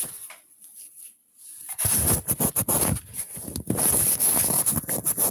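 Loud scraping, rubbing and knocking of a hand handling the device right at its built-in microphone, starting about one and a half seconds in as the webcam is covered.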